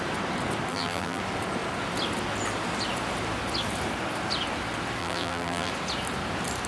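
Steady urban street noise with a small bird calling over it: short, falling chirps repeating about every three-quarters of a second.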